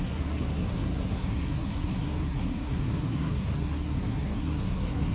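Piper Cherokee's piston engine and propeller droning steadily in flight, heard from inside the cockpit.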